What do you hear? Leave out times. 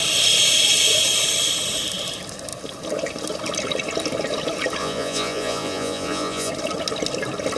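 A scuba diver breathing through a regulator underwater.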